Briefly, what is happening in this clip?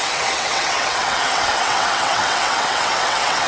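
Handheld blow dryer running steadily on high, blowing over freshly painted glass to dry the paint.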